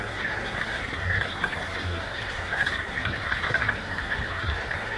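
Thaw sonification of river data played over loudspeakers: a steady ambience of a river flowing, with occasional soft, low timpani-like thuds.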